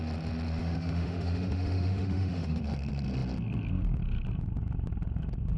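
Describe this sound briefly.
Small outboard motor on an inflatable dinghy running under way.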